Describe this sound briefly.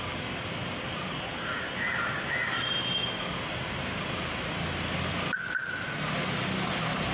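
Outdoor background with occasional crow caws.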